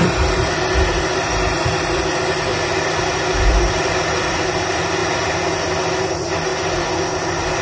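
Small jeweler's gas torch burning with a steady hiss as its blue flame reheats the silver solder in a ring's shank.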